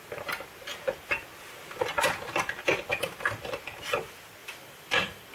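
Light plastic clicks and taps as a red plastic AA-to-C battery adapter is handled and pushed into a battery compartment among C cells, with one sharper click about five seconds in.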